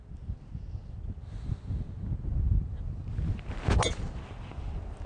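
A golf tee shot: one sharp crack of the clubhead striking the ball about three and a half seconds in, over a steady low rumble of wind on the microphone.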